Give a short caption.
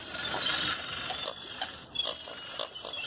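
A flock of ducks, coots and gulls crowding on the water near the shore, making a fast run of short clicking, clucking calls mixed with higher gull cries.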